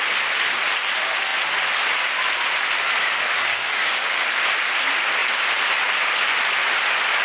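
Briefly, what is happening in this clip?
Large theatre audience applauding steadily: dense, even clapping that neither swells nor fades.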